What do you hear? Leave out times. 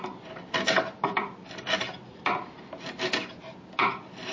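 Fine-toothed hand backsaw cutting through a wooden pin glued into a holder strip.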